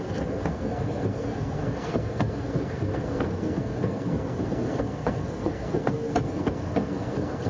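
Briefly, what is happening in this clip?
A 12¼-inch gauge miniature railway train running along the track: a steady rumble from the wheels, with irregular sharp clicks as they pass over rail joints.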